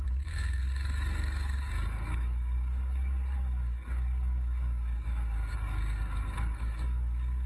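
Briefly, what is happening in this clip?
Engine of an off-road vehicle running as it crawls over rock, under a constant heavy low rumble.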